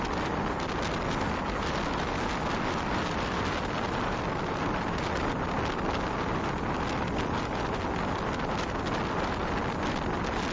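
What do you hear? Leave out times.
Mumbai suburban local train (electric multiple unit) running steadily along the track, its rumble and rail clatter mixed with strong wind buffeting the microphone at an open door.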